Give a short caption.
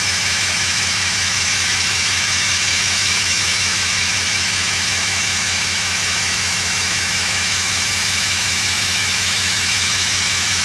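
Garratt steam locomotive standing with a steady hiss of steam, and a low, fast throb underneath that does not change.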